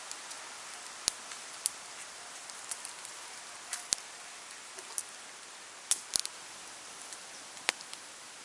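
Wood fire crackling under a covered cooking pot: a steady soft hiss with irregular sharp pops and snaps, three in quick succession about six seconds in.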